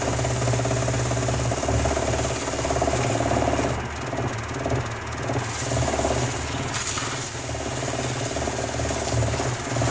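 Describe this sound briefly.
An electric woodworking machine runs steadily with wood being worked against it, and the rough cutting noise swells and eases at times.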